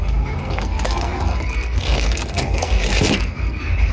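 Cardboard box flaps being pulled open by hand: rustling, crinkling and scraping of corrugated cardboard, with one louder scrape near the end as the box comes open.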